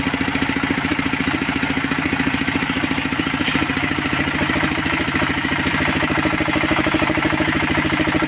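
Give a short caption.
Engine-driven homemade circular saw bench running steadily with its engine chugging.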